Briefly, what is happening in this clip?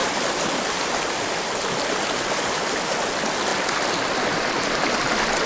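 Small rocky mountain creek running steadily over stones, a constant rush of water.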